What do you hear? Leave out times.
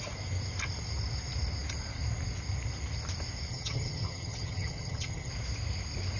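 Night insects, crickets, trilling steadily in several high pitches, over a low hum.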